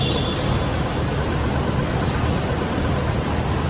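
Steady outdoor city street noise: a low, even rumble of traffic with a light hiss over it.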